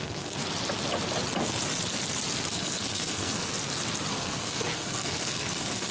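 Red-meat steak sizzling steadily in a frying pan, with two light knocks about a second in.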